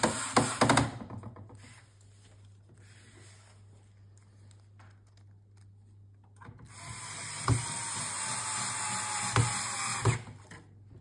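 Small electric screwdriver driving screws into a car navigation head unit. It runs briefly at the start and again for about four seconds near the end, a motor whine that sags slightly in pitch, with several sharp clicks.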